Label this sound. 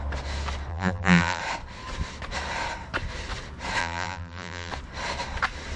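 runner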